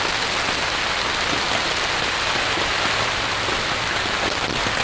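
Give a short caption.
Heavy rain falling steadily, with a few sharper drops standing out.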